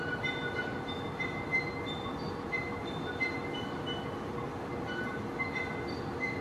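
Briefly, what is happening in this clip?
Ambient soundscape.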